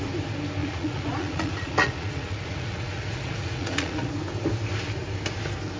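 Diced potatoes and vegetables sizzling in a metal wok while they are stirred, with several sharp knocks of the wooden spatula and added pieces against the pan.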